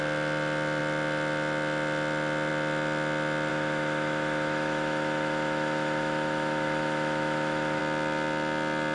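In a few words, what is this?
vacuum sealer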